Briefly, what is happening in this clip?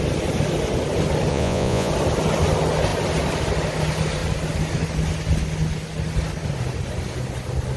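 Ocean surf breaking and washing up a sandy beach, with wind buffeting the microphone.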